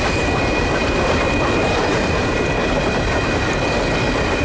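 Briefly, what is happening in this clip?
Empty coal cars of a freight train rolling past close by: a steady, loud rolling noise of steel wheels on rail.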